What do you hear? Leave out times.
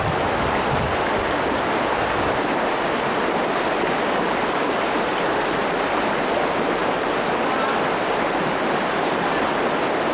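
Mountain river rushing steadily over its rocky bed.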